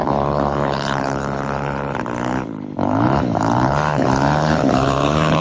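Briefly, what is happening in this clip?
Small single-cylinder four-stroke pit bike engine revving hard under acceleration. It climbs through the gears, with three sharp drops in pitch at the shifts.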